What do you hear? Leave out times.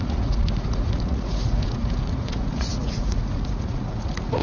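Bicycle riding along with a steady rolling noise, many scattered clicks and crackles from the tyres and the wire-domed basket, and a low wind rumble on the microphone.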